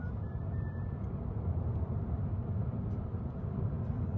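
Steady low rumble of road noise inside a car's cabin while it cruises at highway speed.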